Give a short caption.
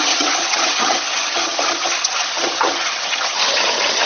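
Chicken and vegetables sizzling in a granite-coated wok while a wooden spatula stirs and scrapes them, with scattered light knocks of the spatula against the pan.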